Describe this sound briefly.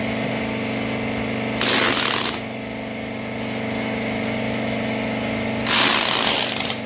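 Rag press baler's motor and hydraulic pump running with a steady hum.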